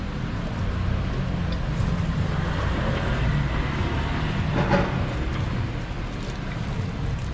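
Steady low rumble of outdoor street-stall ambience, with a few faint clicks and a brief clatter about four and a half seconds in.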